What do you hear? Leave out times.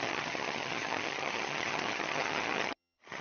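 Heavy rain falling steadily on a flooded street, an even hiss of drops hitting standing water.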